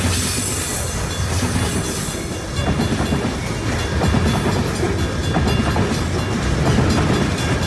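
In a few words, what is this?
freight train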